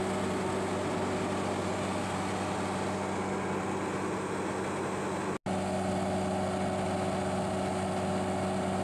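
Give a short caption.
Al-Jon Super 400 logger/baler's Cummins 5.9 inline-six diesel power unit running steadily at a constant speed, driving the hydraulics while the operator's cab is raised on its mast.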